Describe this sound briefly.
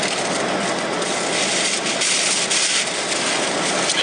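Crinkling and rustling of tissue paper and a paper gift bag being handled, over the steady blowing of a car's air conditioning on full.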